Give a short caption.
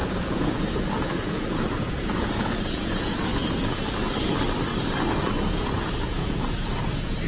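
Steady city street traffic noise: car engines and tyres running as a low, even rumble at a pedestrian crossing.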